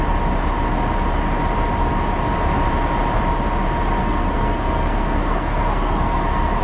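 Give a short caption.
Putzmeister truck-mounted concrete pump running at a steady speed with a steady whine.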